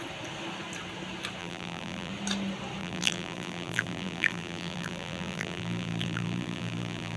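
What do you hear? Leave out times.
A person chewing and slurping noodles close to the microphone, with wet mouth sounds and a scattering of sharp clicks.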